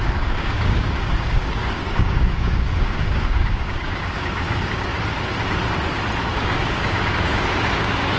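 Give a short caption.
Bukh Juno tractor's diesel engine running steadily under load while pulling a plough.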